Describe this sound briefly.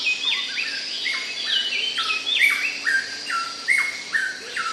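Rainforest ambience: a bird sings close by in runs of quick, falling whistled notes, with other birds replying in the distance, over a steady high insect drone.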